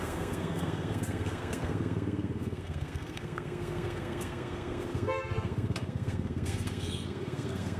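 Road traffic running close by, led by a motorcycle engine, with a short horn toot about five seconds in. A few light metallic clinks from a ladle on steel food pots.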